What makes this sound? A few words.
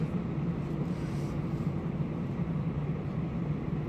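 jet engine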